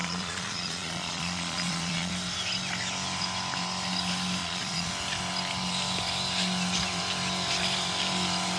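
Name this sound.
sprayer pump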